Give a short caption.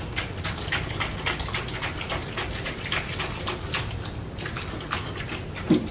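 Small lead-acid ATV battery shaken by hand, the acid and freshly added Epsom salt solution sloshing inside its cells in quick, irregular splashes and clicks.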